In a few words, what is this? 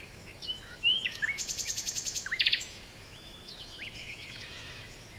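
songbird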